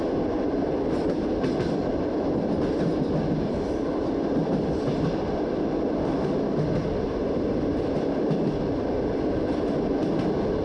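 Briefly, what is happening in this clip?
Rumble and wheel clatter of a passenger train heard from an open carriage window, with wind noise, while a long freight train of open gondola wagons passes close alongside.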